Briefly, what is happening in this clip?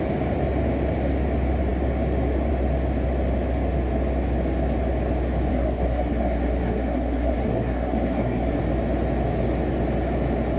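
Steady cabin noise inside a VietJet Air Airbus A320-family jet in flight: the engines and the rush of air make an unchanging low drone.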